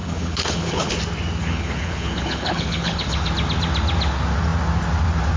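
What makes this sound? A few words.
ambience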